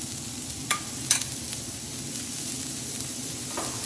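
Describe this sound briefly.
Minced garlic, beef fat and chopped onion sizzling on a hot steel teppanyaki griddle.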